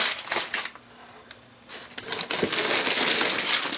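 Sealed plastic bags of LEGO pieces crinkling and rustling as they are handled and set down on a table, with small clicks of the bricks shifting inside. The rustling pauses about a second in, then starts again.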